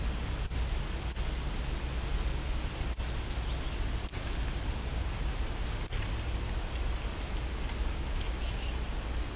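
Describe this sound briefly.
Pileated woodpecker pecking suet pellets from a metal-mesh feeder, its bill striking the mesh in sharp, high clinks.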